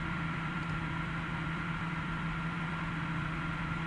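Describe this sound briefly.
Steady background machine hum with a constant thin high-pitched whine over it, unchanging.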